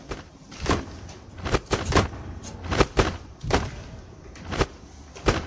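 Footsteps crunching over rubble and broken plaster on a debris-strewn floor: a string of uneven, sharp steps, some in quick clusters.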